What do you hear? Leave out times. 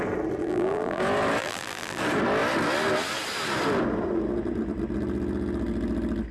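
Aprilia RSV4 65-degree V4 superbike engine.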